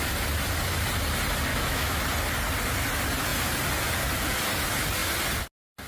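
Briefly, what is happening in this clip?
Heavy rain and the spray of car tyres on a flooded highway.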